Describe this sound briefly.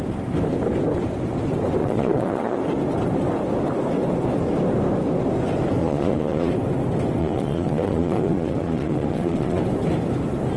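Open-air rail cart running along the track: the steady rumble of its wheels on the rails and its running gear, holding level throughout.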